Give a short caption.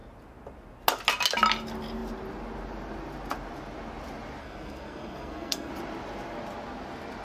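Knife being batoned down through a stick of wood with a wooden baton.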